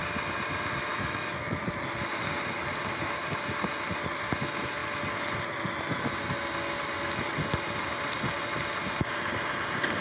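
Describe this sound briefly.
Sur-Ron X electric dirt bike accelerating.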